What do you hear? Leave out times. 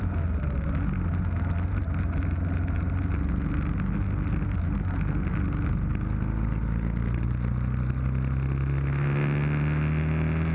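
Motorcycle engine under way with wind rush on the camera's microphone.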